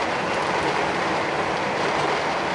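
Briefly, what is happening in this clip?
Northern class 319 electric multiple unit running at speed, heard from inside the carriage: a steady rumble of wheels on rail with a steady whine through it.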